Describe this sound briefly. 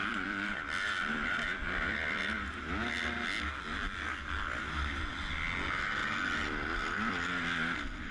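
A 250 motocross bike's engine, heard from onboard, revving hard up and down over and over as the rider accelerates, shifts and backs off around the dirt track.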